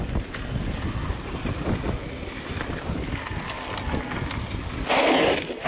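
Wind buffeting the microphone of a handlebar-mounted camera on a mountain bike riding a dirt trail, a steady low rumble with the tyres' rolling noise. A brief louder burst of noise comes near the end.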